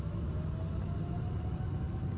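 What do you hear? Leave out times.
Boeing 777 takeoff roll heard from a cabin window seat over the wing.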